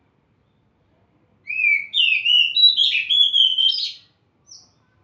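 Oriental magpie-robin singing: a varied phrase of clear, quick whistled notes starting about one and a half seconds in and lasting about two and a half seconds, followed by one short high note.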